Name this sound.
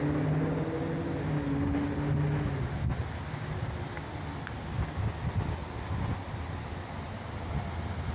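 cricket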